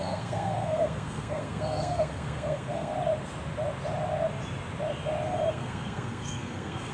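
Spotted dove cooing: five phrases, each a short note followed by a longer one, repeated about once a second for six seconds.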